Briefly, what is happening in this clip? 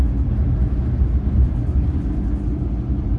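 Scania OmniCity single-decker bus heard from inside the passenger saloon: a steady low diesel engine rumble with drivetrain noise as it runs along.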